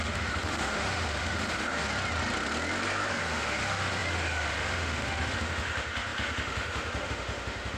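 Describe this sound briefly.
TVS Ntorq 125 scooter's single-cylinder engine running, heard close to its exhaust as a steady, even putter.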